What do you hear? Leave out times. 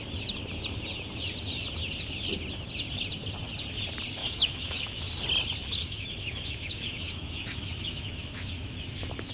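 A large flock of young chicks peeping.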